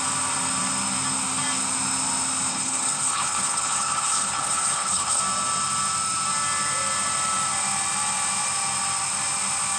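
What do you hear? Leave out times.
Dremel rotary tool running at high speed, its bit engraving bone on a human skull: a steady high-pitched whine and grinding hiss.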